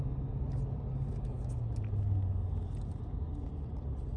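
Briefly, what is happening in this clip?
Road and engine noise heard inside a moving car's cabin.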